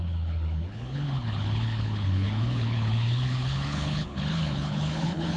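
Nissan Patrol's diesel engine revving hard under load as the 4x4 climbs out of a deep muddy rut, its note rising and falling over and over.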